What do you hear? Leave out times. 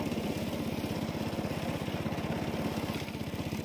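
Small petrol engine of a wheeled push grass cutter running steadily at high speed, its modified blade disc cutting weeds and scraping the topsoil.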